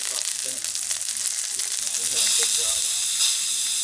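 Quail searing in a cast-iron skillet, sizzling steadily. About two and a half seconds in, a louder, steadier hiss takes over.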